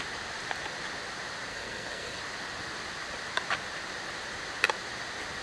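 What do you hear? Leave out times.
A steady hiss of water runs throughout. Scattered sharp clicks and taps stand out above it.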